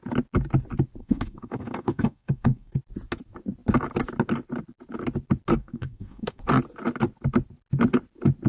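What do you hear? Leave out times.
Irregular small metallic clicks and scrapes of a 10 mm spanner working the adjusting nut on a Nissan Qashqai J10's handbrake cable rod, tightening the handbrake cables.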